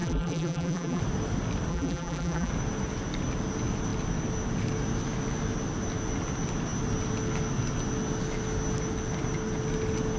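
Aeroexpress electric train standing at the platform with its equipment running: a steady hum with a steady mid-pitched tone and a faint high whine over a low rumble.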